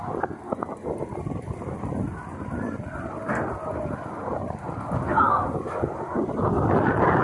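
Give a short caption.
Spinning wild-mouse coaster car running along its steel track, with wind rushing over the microphone.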